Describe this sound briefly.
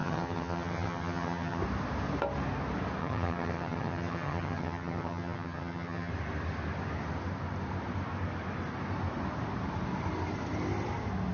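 Steady road traffic: car engines running and passing, with tyre noise.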